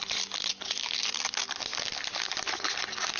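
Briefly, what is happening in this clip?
Foil wrapper of a Pokémon Sword & Shield booster pack crinkling as it is handled and opened and the cards are pulled out.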